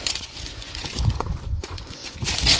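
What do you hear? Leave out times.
Dry twigs and brushwood rustling and crackling as someone pushes through dry scrub, with scattered sharper snaps of small branches.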